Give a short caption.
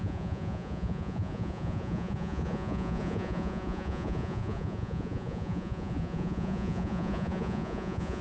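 A train running through the station.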